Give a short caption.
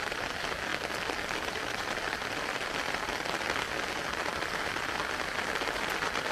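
Heavy rain falling: a steady, unbroken hiss of rain on surfaces.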